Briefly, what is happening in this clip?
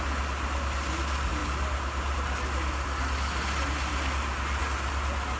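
Fire engine's diesel engine running steadily with a low hum, with faint voices in the background.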